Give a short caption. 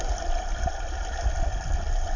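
Waterfall pouring into a rock pool.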